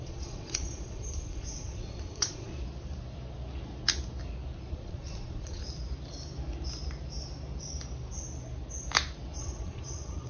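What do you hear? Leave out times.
Small sharp clicks and taps from a stainless-steel watch and its link bracelet being handled while a button-cell battery is fitted and the caseback is pressed on. Scattered single clicks.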